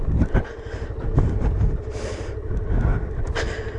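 Suzuki Van Van 125's single-cylinder engine running at low revs as the bike rolls down a steep rocky trail, with irregular knocks and rattles from the wheels and suspension going over loose rocks.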